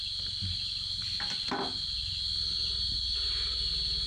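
Steady, high-pitched chirring of a night chorus of crickets, with a single sharp knock about a third of the way through and a low hum coming in after it.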